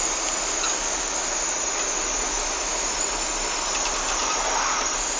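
Steady rushing road and wind noise of a vehicle on the move, even throughout, with no distinct engine note.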